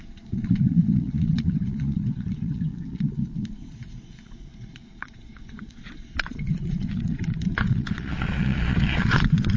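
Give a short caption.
Underwater recording of a scuba diver's regulator exhaust bubbles.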